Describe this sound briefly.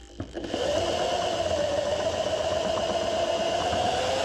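A few clicks and knocks.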